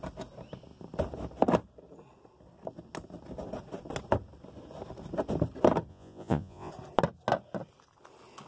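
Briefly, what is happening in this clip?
Scattered clicks, knocks and rustles as a cam-locking plastic hatch cover on a kayak is worked open, mixed with handling noise from the phone being moved about.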